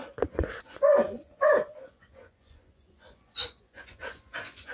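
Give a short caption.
Dog calling.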